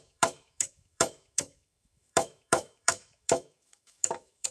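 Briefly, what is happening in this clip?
Hammer blows on nails sticking out of a wooden beam.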